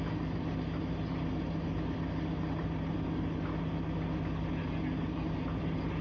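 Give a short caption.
Steady low mechanical hum with two constant tones and a faint background rumble, unchanging throughout.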